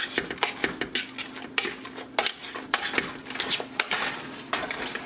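A utensil knocking and scraping against the inside of a large stainless steel stockpot as mashed potatoes are mixed and mashed to work out the lumps, with quick irregular clanks several times a second.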